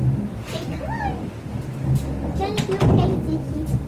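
Muffled voices in the background, then a single sharp thump about three seconds in, the loudest sound here.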